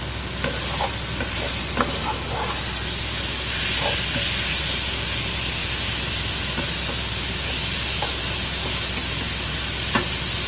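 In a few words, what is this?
frying meat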